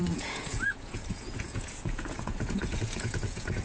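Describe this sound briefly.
Ducklings feeding from a feeder, their bills pecking and dabbling in the mash and straw in a run of quick light ticks.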